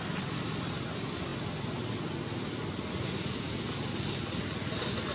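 Steady low rumbling noise with no clear pitch, going on without a break.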